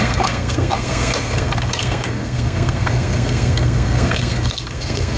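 Light scattered clicks and taps of a Harley-Davidson Shovelhead oil bag drain bolt being unscrewed by hand, with a plastic catch cup held beneath it, over a steady low hum.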